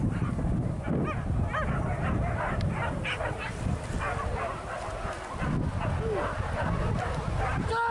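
Hunting dogs barking and yelping on a wild boar chase, in short scattered calls, with people's voices and shouts mixed in.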